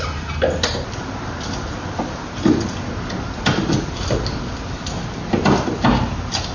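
A screwdriver working out a corroded Phillips screw that holds the fuel-filter strap: faint, irregular clicks and ticks, roughly one a second.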